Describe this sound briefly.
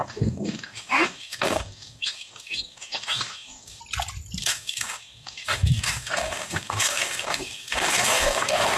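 Water splashing and sloshing as a fishing net is hauled and emptied in a small boat, with scattered knocks and rustles of net and plastic basket.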